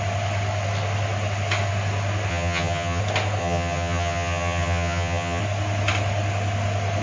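A steady mechanical hum with a thin steady tone over an even hiss, unchanged throughout, with a few faint clicks scattered through it.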